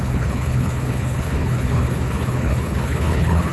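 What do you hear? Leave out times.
New Holland TX68 Plus combine harvester, with its 310-horsepower Iveco engine, running steadily under load while harvesting barley, together with a tractor running alongside.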